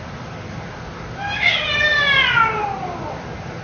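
A cat meowing once, a long drawn-out call of about two seconds that slides down in pitch, starting about one and a half seconds in.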